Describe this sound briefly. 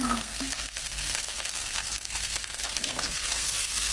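Garlic fried rice sizzling in a wok while a spatula stirs and turns it over, with light scrapes of the spatula against the pan.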